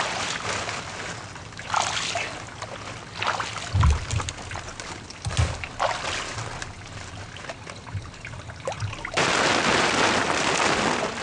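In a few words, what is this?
water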